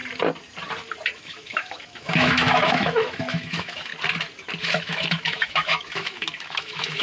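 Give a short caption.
Water splashing and sloshing as live stinging catfish thrash in aluminium bowls and are handled and tipped into a large aluminium pot. The splashes come in irregular loud clusters, with a few sharp knocks of metal.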